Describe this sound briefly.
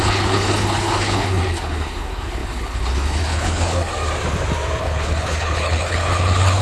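Komatsu crawler bulldozer's diesel engine working under load while pushing soil.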